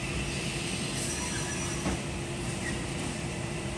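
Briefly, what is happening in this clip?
Holzma HPP 350 panel beam saw running, a steady mechanical hum with a constant tone.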